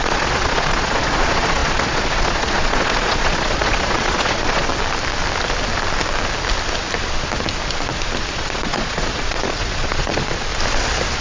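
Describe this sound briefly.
Steady rain falling.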